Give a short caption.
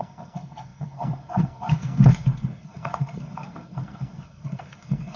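Handling noise: the white plastic housing of a homemade air conditioner being moved and turned on the table while wires are fed through a hole in it. Irregular clicks and knocks.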